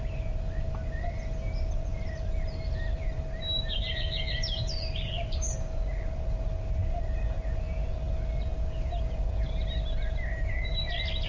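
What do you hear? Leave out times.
Songbirds singing.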